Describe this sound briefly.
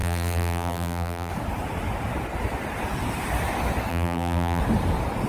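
Steady road traffic noise, with a heavy vehicle's engine passing close.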